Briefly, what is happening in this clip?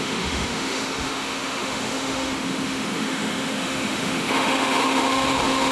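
Wyze robot vacuum starting up.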